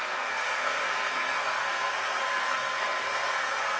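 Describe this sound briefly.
Hand-held hair dryer running steadily on high: an even rush of blowing air with a constant whine.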